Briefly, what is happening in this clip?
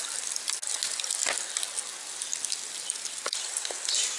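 Charcoal in a mangal crackling under skewers of shashlik.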